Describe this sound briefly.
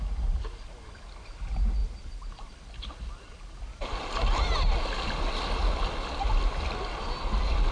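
River water rushing and splashing around a kayak's bow as it runs through a riffle, with low rumble from wind on the microphone.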